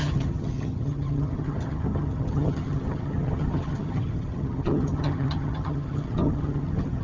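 Wind buffeting the microphone on an open fishing boat, over a steady low rumble, with two short knocks in the second half.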